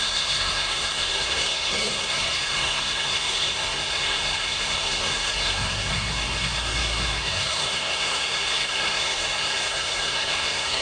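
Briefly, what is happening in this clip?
The 1863 narrow-gauge steam locomotive Prince, standing in steam and hissing.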